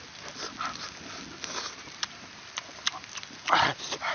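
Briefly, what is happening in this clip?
Close-up eating sounds: a man chewing and smacking his lips over meat eaten by hand, in short irregular crackly noises.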